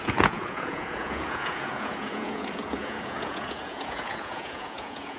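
Model diesel train running past on the track: a steady whirring rattle of the motor and wheels on the rails, with a sharp click about half a second in, easing slightly toward the end.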